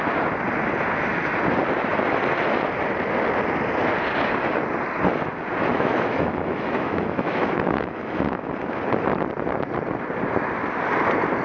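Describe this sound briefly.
Steady rushing wind noise on a bicycle-mounted camera's microphone while riding along a path, with road traffic running underneath.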